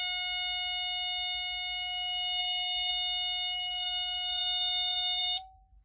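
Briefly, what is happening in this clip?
Teledyne Water-Pik D-1 smoke alarm sounding, set off by aerosol test smoke.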